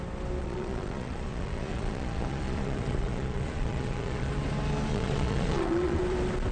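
Porsche 911 GT3 RS naturally aspirated flat-six at full throttle under hard acceleration. Engine pitch climbs steadily, drops sharply in a quick upshift about six seconds in, then starts climbing again, over loud low road and wind rumble.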